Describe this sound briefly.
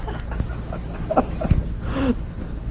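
A person jumping into a swimming pool.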